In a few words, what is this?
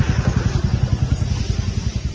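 engine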